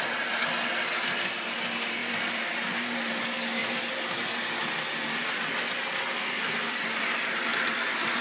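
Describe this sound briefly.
Electric model trains running on metal track: a steady motor hum with the rolling rattle of wheels on the rails.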